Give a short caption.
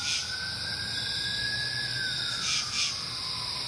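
Steady chorus of night insects trilling.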